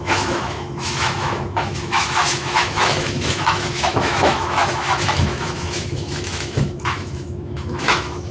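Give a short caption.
Boxer dog playing with a toy in its mouth: irregular chewing, crackling and rustling noises from the toy and its cushion bed.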